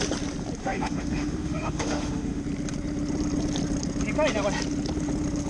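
Small boat's engine idling with a steady low hum, over a constant hiss of wind and water.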